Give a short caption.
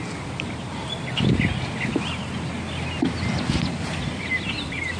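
Birds chirping in the background.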